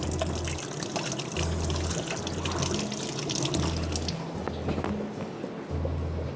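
Water running from a kitchen tap as hands are washed under it, with small splashes, dying down near the end.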